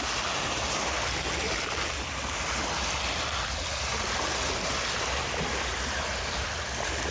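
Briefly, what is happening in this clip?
Small waves washing onto a sandy beach.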